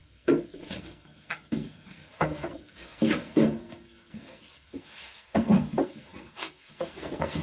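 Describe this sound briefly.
Thin wooden rolling pin rolling thin flatbread dough out on a round wooden board: wood rubbing and rolling on wood, broken by irregular knocks of the pin against the board.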